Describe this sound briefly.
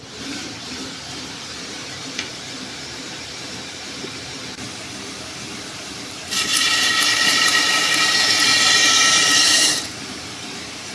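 2x72 belt grinder with a 60-grit aluminum oxide belt running over a 12-inch contact wheel.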